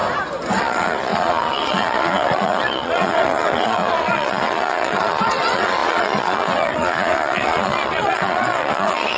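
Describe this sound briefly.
A crowd of protesters shouting, many voices at once, loud and without a break.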